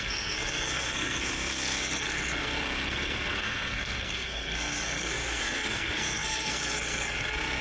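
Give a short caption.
Go-kart engine revving up and down repeatedly as the kart accelerates out of corners and lifts off into them, with several brief high hissing bursts over it.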